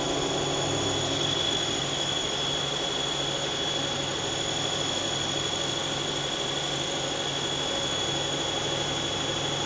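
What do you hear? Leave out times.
Mazak CNC lathe running under program, its spindle turning at about 2,000 rpm while the turning tool feeds along the bar's outside diameter. The sound is a steady machine drone with a steady high whine.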